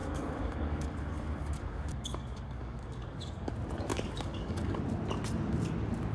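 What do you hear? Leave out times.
Tennis rally on a hard court: rackets striking the ball and the ball bouncing make sharp pops at uneven spacing, some with a short ringing ping from the strings. A steady low rumble runs underneath.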